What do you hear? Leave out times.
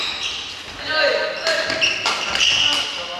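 Badminton rackets striking shuttlecocks in a rally: sharp hits at irregular intervals, mixed with short high squeaks of court shoes on the wooden floor, echoing in a large gymnasium.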